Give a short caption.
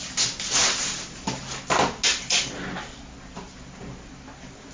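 Hands opening a cardboard box of hockey card packs and pulling the packs out: irregular crinkles, scrapes and sharp clicks.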